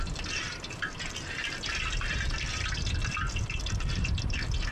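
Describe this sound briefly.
Steady rush of running water with fine trickling ticks, and irregular low rumbles of wind on the microphone.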